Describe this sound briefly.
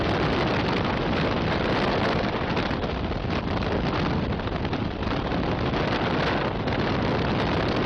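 Wind rushing through the open cabin of a Ford Mustang convertible at speed and buffeting the microphone, over tyre and road noise.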